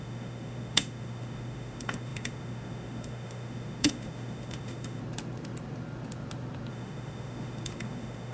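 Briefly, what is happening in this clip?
Steel lock pick clicking and ticking irregularly against the pins and keyway of a 7-pin Assa Abloy cylinder as the pins are probed under tension.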